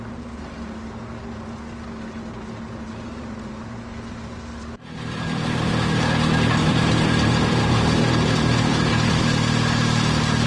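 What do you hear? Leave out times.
Tractor and Eschlböck Biber 7 wood chipper running at working speed: a steady machine hum with several held tones.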